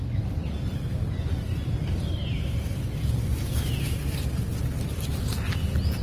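Long-tailed macaques scuffling and moving through grass, with a few short high squeaks that fall in pitch, and a couple of sharp clicks near the end, over a steady low rumble.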